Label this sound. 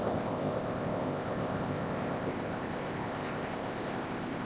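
ocean waves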